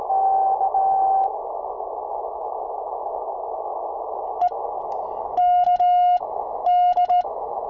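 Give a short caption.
Morse code (CW) on an Icom shortwave transceiver over steady receiver hiss.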